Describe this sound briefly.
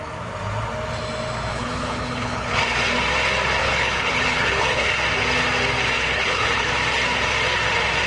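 Digger truck's MaxxForce DT diesel running with the Altec digger derrick's hydraulics engaged: a steady engine drone under a high hydraulic whine.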